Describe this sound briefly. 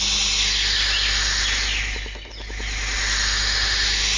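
Dense outdoor chorus of birds chirping and insects calling.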